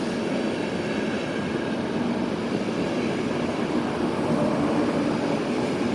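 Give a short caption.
Passenger coaches of a locomotive-hauled train rolling past along a platform: a steady rumble of wheels on rail, with faint high squealing tones and two brief louder swells.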